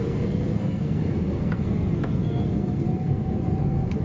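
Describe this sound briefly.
Boeing 777-300ER's GE90 turbofan engines spooling up to takeoff thrust, heard inside the economy cabin.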